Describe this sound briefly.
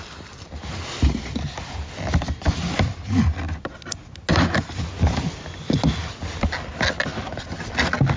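Plastic shrink-wrap being torn and peeled off a sealed cardboard trading-card box.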